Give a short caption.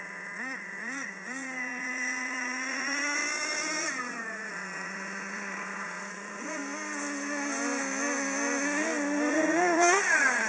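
Small nitro-fuelled engine of a radio-controlled truck revving up and down as the truck drives, its high-pitched buzz rising and falling in pitch.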